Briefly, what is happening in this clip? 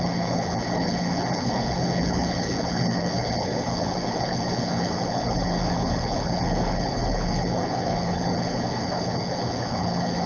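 Tattoo machine running with a steady buzz as its needle lines a tattoo into skin.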